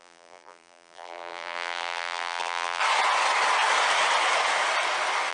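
Williams O-gauge F-3 diesel model locomotive moving off from a standstill. A few faint clicks, then about half a second in its motor, gear drive and wheels on the track start up, rising over about a second to a steady mechanical running noise.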